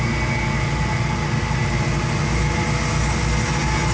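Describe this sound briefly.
Gas leaf blowers, among them a red walk-behind wheeled blower, running steadily: a constant engine drone with a steady high whine over it.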